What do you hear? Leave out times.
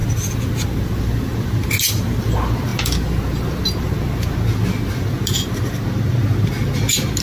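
A handful of sharp clicks and taps from a metal scraper on a resin 3D printer's metal build plate as cured resin test squares, stuck on hard, are prised off and set down.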